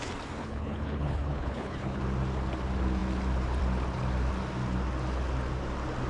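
Steady rush of a high-running trout stream, with wind rumbling on the microphone and a faint low hum underneath.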